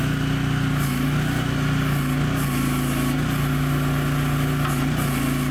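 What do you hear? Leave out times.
TOFT12 mini excavator's engine running steadily while its boom, arm and bucket are worked hydraulically.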